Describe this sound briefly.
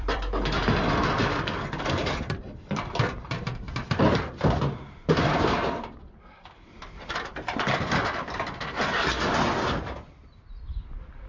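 Scrap being handled and loaded.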